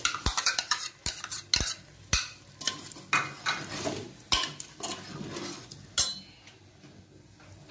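Steel ladle scraping and stirring tomato paste into brinjals in a pressure cooker, with repeated metal clinks against the pot. The clinking stops about six seconds in.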